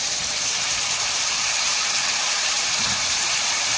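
Oil sizzling in a pan of frying pumpkin cubes, onions and freshly added tomato pieces: a steady frying hiss.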